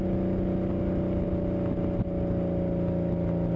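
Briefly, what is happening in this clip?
Exhaust of a Camaro Z28's LS1 5.7-litre V8 heard right at the tailpipe while driving at speed.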